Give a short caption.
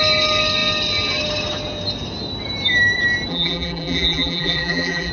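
Steel wheels of GO Transit bilevel passenger coaches squealing in several high, steady tones over the rumble of the moving train.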